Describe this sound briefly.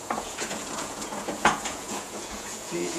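Scattered soft knocks, clicks and rustles of people moving about and handling things.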